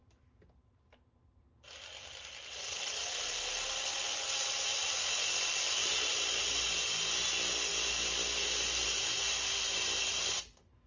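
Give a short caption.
A few light clicks.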